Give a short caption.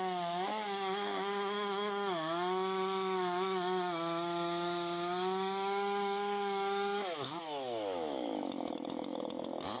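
Maruyama 5100 two-stroke chainsaw (3.8 hp) running at high revs while cutting through thick firewood logs.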